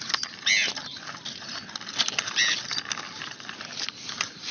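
Plastic toy truck being pushed over dry dirt and dead leaves: irregular crackling, scraping and small clicks of its plastic wheels and body on the ground.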